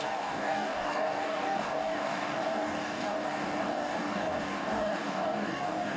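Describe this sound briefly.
Philips electric countertop blender running steadily with a constant motor whine while grinding a thick spice paste.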